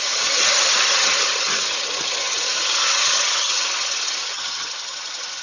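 Motorcycle running smoothly at road speed, with wind and road noise rushing over the microphone and swelling twice. There is a single sharp click about three and a half seconds in.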